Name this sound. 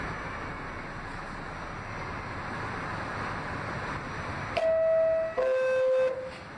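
door chime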